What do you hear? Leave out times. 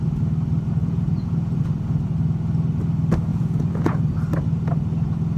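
A steady low hum, like a motor running, throughout.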